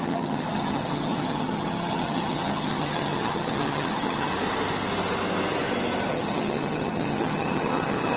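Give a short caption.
Class 153 diesel multiple unit's underfloor diesel engine running steadily as the train moves along the platform.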